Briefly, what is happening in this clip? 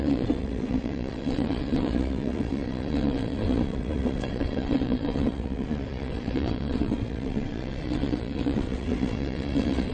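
Freight train of flatcars carrying open-top containers rolling past, with a steady rumble of wheels on rail and clattering over the rail joints.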